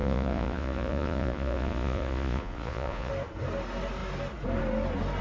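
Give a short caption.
Gas-powered backpack leaf blower running steadily, its engine pitch wobbling slightly as the throttle shifts.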